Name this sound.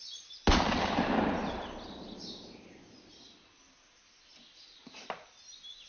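boom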